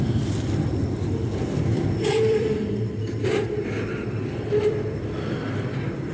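Tail end of a double-stack intermodal freight train rolling away: a steady rumble of steel wheels on rail, with a few sharp clicks and brief squeals about two and a half and three and a half seconds in.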